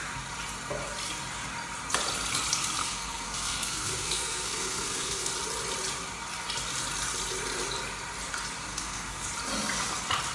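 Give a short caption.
Tap water running into a bathroom sink with irregular splashing as soap lather is washed off a face with the hands.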